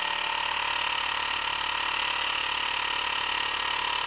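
10cc pressurized rhombic-drive Stirling engine running steadily off load at about 2,200 rpm, an even, fast mechanical running sound with a constant whine.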